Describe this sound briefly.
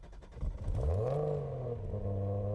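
Single-turbo Toyota Supra 2JZ inline-six starting through a Blitz Nur-Spec exhaust.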